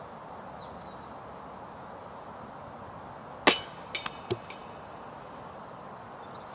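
A disc golf disc strikes the metal chain basket with one sharp clank and a short rattle about three and a half seconds in, bounces out, and drops onto the snow with a soft knock.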